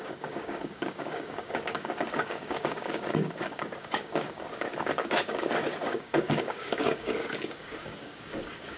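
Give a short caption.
Handling noise of AV equipment and cables being packed into a carry bag.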